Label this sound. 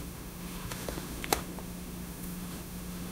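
hair dryer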